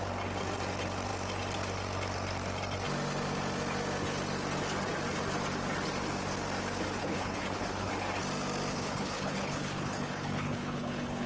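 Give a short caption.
1969 Ford 4000 tractor's three-cylinder engine running steadily while the tractor pushes snow.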